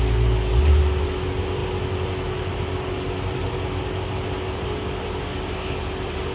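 A steady hum: a constant low tone under a hiss, with a brief low rumble about half a second in.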